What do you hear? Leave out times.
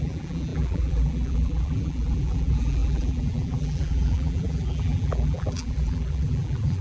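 Semi truck's diesel engine running with a steady low rumble, with a few faint clicks over it.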